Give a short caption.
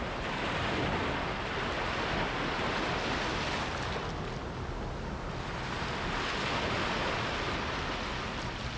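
Sea waves breaking and washing onto a beach.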